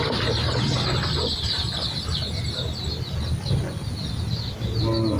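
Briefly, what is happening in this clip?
Young chicks peeping rapidly and continuously.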